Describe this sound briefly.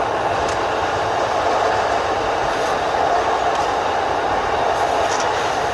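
JR East E233-3000 and E231-1000 series electric train running, heard from the front of the train: a steady rolling rumble of wheels on rail.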